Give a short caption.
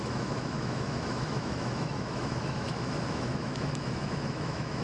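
Steady drone inside a jet airliner's cabin in flight: engine and airflow noise through the fuselage, heaviest in a low hum, unchanging.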